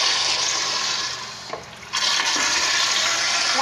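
Eljer Signature pressure-fed toilet flushing, with water rushing through the bowl. The rush fades about one and a half seconds in, then comes back abruptly with a fresh surge just after two seconds. The flush is failing to clear the paper from the bowl.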